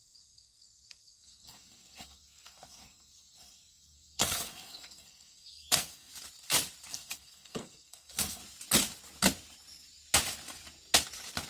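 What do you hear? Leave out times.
Steady high-pitched drone of forest insects, with a few faint ticks of footsteps.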